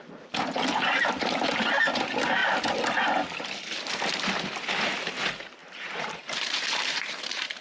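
Red cast-iron hand pitcher pump being worked, water gushing and splashing into a large plastic water jug. It starts suddenly about half a second in, dips briefly about six seconds in, then picks up again.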